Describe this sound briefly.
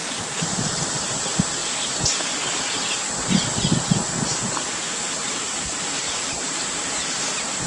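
Grassland field ambience: a steady hiss, likely insects.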